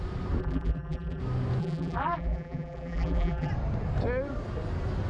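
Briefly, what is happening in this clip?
Wind buffeting the microphone of a helmet camera on a modified 72-volt Razor electric scooter riding at speed, a steady low rumble.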